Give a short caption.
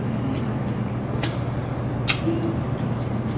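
Wet mouth sounds of a person eating and licking her fingers.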